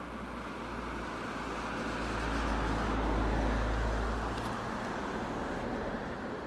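A vehicle passing close by: its noise builds to a peak about three and a half seconds in, with a deep hum that cuts off suddenly about four and a half seconds in, then eases.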